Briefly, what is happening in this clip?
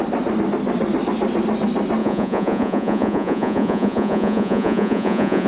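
BR Standard Class 4 tank steam locomotive and its coaches running through a station.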